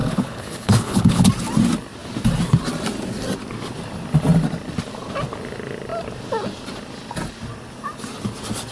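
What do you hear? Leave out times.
Cardboard flaps of a computer box being opened and handled: quiet scattered rustling and light knocks, with a few short low sounds from the cat inside.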